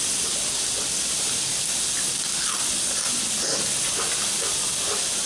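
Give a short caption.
Squid tentacles sizzling on a tabletop grill plate: a steady hiss, with a few short sharp clicks over it.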